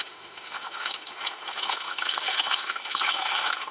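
Gasoline-thinned engine oil pouring in a thin stream from a riding mower engine's drain hole and splashing through the mesh screen into a drain pan, a patter of small irregular splashes and drips.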